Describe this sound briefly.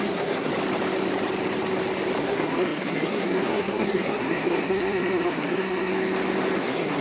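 Paramotor engine and propeller running steadily in flight, holding one constant pitch.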